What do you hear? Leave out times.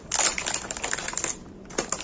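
Packaging being crinkled and torn open by hand, in irregular bursts of crackling with short pauses between them.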